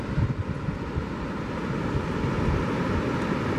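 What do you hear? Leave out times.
Wind buffeting the built-in microphone of a Canon PowerShot SX520 HS compact camera: an uneven, gusting low rumble over a steady outdoor hiss.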